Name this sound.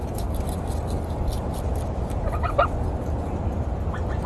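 goose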